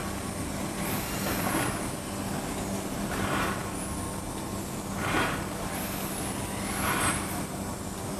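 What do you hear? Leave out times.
Automatic carton packing machine running.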